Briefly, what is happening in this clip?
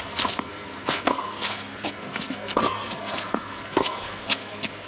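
Tennis rally on a hard court.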